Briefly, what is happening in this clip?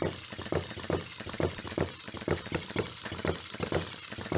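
Miniature single-cylinder model gas engine running on its own, a fast mechanical clatter with louder firing beats at uneven intervals.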